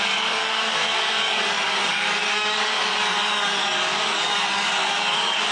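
Several two-stroke chainsaws running at once as carvers cut into blocks of oak, their engine pitches wavering up and down as the saws bite and ease off.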